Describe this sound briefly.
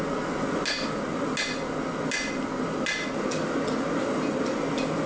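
Hand hammer striking a welding-hot layered steel billet on an anvil.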